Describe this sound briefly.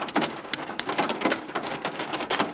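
Hailstones hitting the car's roof and windows, heard from inside the cabin: a dense, steady clatter of small hard impacts.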